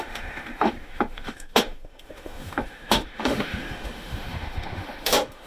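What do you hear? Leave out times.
Plastic fender flare on a Toyota Tacoma being pulled off the body by hand, with a string of sharp clicks, snaps and creaks as its push-in retaining clips let go.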